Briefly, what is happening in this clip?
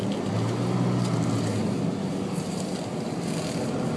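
A car's engine and road noise while driving, the engine hum stepping up and down in pitch as it speeds up and changes gear.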